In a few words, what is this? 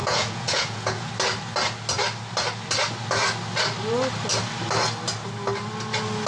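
stirring pan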